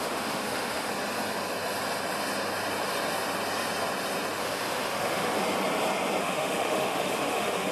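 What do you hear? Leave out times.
Fendt 936 Vario tractor's six-cylinder diesel engine working under heavy load while pulling a deep plough.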